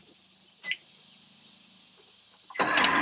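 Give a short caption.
Boat's outboard motor being started with the ignition key.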